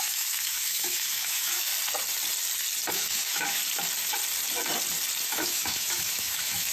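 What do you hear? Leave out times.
Finely chopped onion sizzling in hot oil with cumin seeds in a nonstick frying pan: a steady high hiss. A flat spatula stirs and scrapes through it.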